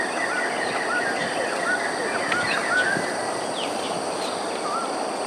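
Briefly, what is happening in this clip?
Morning outdoor birdsong: small birds chirping, with several runs of quick repeated trilled notes, over a steady high-pitched drone and a low steady hum.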